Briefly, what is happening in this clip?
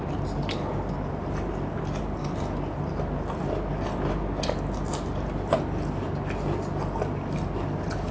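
Mouth sounds of a man chewing panta bhat, watery fermented rice, eaten by hand, with scattered small clicks as his fingers stir and scoop the rice in a steel plate. A steady low hum underlies it.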